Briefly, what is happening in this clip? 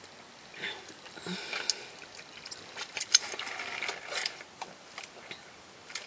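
A paper fast-food wrapper crinkling and rustling as it is handled, in scattered short crackles.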